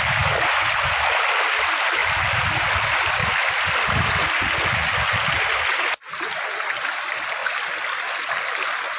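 Shallow stream running over rocks: a steady rush of water, with uneven low rumbles through the first half. The sound cuts out for an instant about six seconds in, then the water carries on.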